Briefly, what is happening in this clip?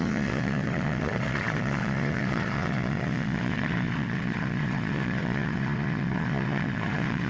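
Helicopter sitting on the pad with its engines and main rotor running at a steady idle: a constant, loud drone that does not change.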